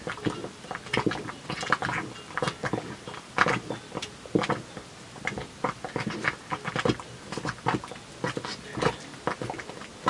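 Wooden paddle stirring thick porridge in a metal pot over a wood fire: irregular sticky slaps and knocks of the paddle against the pot, several a second.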